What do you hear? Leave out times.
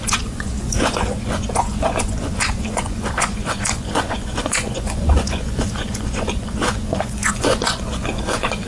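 Close-miked eating: wet chewing of soaked rice, broken by sharp crunches from bites of raw red onion, several of them loud. A faint steady hum runs underneath.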